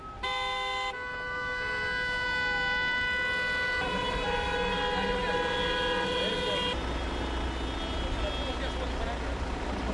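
Several car horns held down together, a chorus of long steady tones at different pitches, with one tone wavering slowly up and down. The mix of horns changes abruptly a few times: taxis honking in protest.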